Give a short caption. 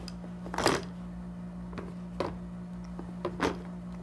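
Scattered plastic knocks and taps as a baby handles and mouths a Fisher-Price stacking-ring toy's plastic pole and base on a high-chair tray, over a steady low hum.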